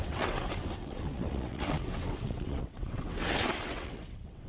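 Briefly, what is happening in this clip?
Wind buffeting the microphone during a fast descent of a steep snow slope, with about three surges of snow scraping under the edges at the turns.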